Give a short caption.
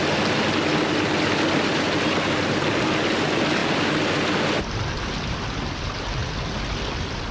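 A ute driving through deep swamp water, its engine running under a loud, steady rush and splash of water against the vehicle.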